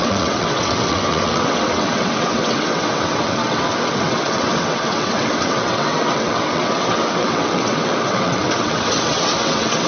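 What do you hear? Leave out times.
Sliced onions, capsicum and green chillies sizzling steadily in hot oil in a pan.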